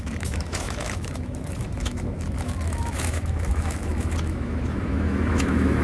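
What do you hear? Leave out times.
Eating noises: a plastic bag crinkling and a plastic spoon clicking against it as food is scooped out.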